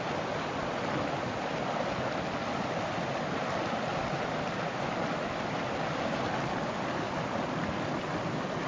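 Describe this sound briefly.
Shallow rocky mountain stream rushing and splashing over boulders in a steady, unbroken rush of water.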